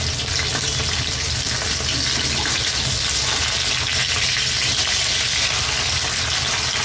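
Catla fish steaks sizzling steadily as they shallow-fry in oil in a steel kadai, with a spatula stirring and turning the pieces.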